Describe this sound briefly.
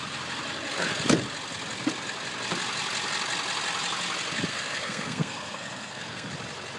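Ford 7.3 L Powerstroke turbo-diesel V8 of a 1999 F-350 idling steadily, heard from inside the cab, with a few light knocks.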